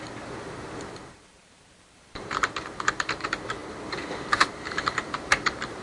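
Typing on a computer keyboard: a quick, irregular run of keystrokes that starts about two and a half seconds in, as a web search for a PHP function name is typed. Before it there is only a steady hiss of room noise.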